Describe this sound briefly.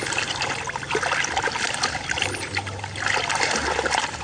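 Hands groping and sloshing through shallow muddy water, with many small irregular splashes, trickles and drips.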